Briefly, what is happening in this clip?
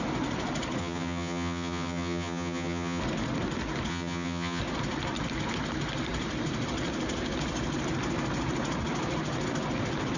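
Miniature Class 33 diesel-outline locomotive 33029 and its riding car running steadily along the miniature railway track: a continuous mechanical rumble with a fast rattle from the wheels and running gear.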